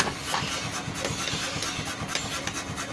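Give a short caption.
Power hammer pounding red-hot scrap steel into a trowel blank.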